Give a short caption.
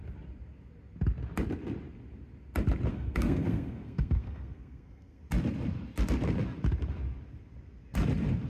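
Aerial fireworks shells bursting overhead: about a dozen loud booms in clusters of two or three, each dying away in a rumbling echo.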